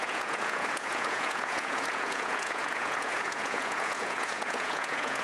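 A large crowd applauding, a steady dense clapping.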